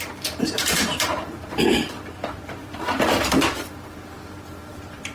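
Plastic top panel of an Epson SureColor P600 printer knocking and scraping against the printer's chassis as it is worked loose and lifted off, in a few irregular knocks and scrapes.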